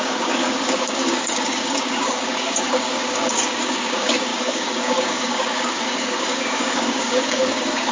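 Battered chicken pakoras deep-frying in hot oil in a kadhai: a steady sizzle with scattered small crackles and pops.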